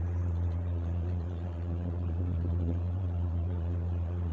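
Boat motor running steadily at low speed, a constant low hum.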